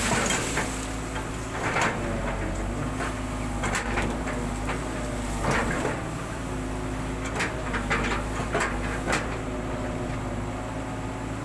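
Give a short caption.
Hitachi long-reach excavator's diesel engine running steadily under hydraulic load, with scattered knocks and clanks from the boom and bucket as it digs and dumps mud.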